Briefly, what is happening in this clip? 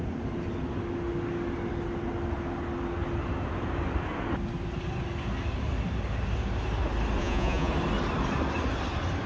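City street traffic: car and bus engines running and passing, swelling and fading as vehicles go by.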